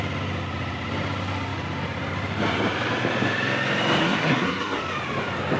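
Motorcycle engine running on the move, its pitch rising about halfway through and then falling away as it eases off.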